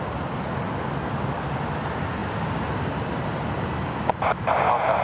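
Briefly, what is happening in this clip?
Airbus A319-133's IAE V2500 jet engines running with a steady rushing noise as the airliner begins its takeoff roll.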